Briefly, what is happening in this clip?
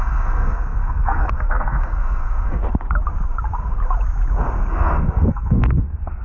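Muffled, deep underwater rumble of river water heard by a submerged camera, with scattered clicks and scrapes of sand and grit as a neodymium magnet on a rope is dragged across the sandy riverbed.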